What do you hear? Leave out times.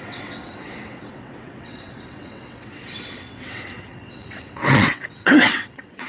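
Wind chimes tinkling faintly and irregularly in the breeze.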